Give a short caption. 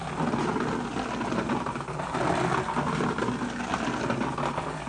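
A handheld plastic wall scanner rubbing and scraping against textured drywall as it is moved around in circles to calibrate.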